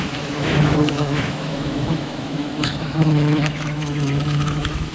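Wild honey bees buzzing close to the microphone: a steady hum that swells and fades, with scattered short rustles and clicks.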